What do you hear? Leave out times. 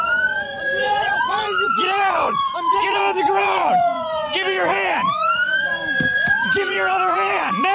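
Sheriff's patrol car sirens wailing. Each sweep rises quickly.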